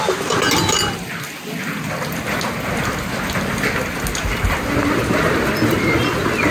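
Steady rain falling, an even hiss that settles in about one and a half seconds in. A few sharp clicks come just before it, about half a second in.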